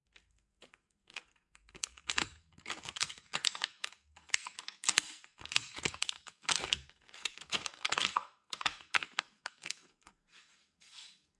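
The torn plastic of a water bottle burst by compressed air crinkling and crackling as it is handled, a dense run of irregular crackles that thins out near the end.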